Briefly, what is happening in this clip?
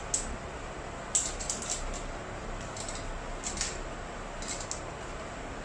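Wooden spring clothespins on a metal drying rack clicking as they are unclipped from the clothes, in irregular light clicks, sometimes two or three close together.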